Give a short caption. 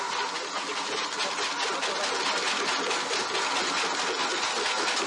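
Water mill machinery running: a steady clattering rumble.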